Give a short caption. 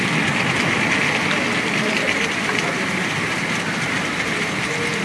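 OO-gauge model train running along garden track, a steady motor whine with fine clicking of wheels over the rails, fading as the train draws away.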